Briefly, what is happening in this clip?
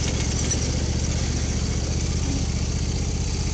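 Small John Deere tractor engine running steadily.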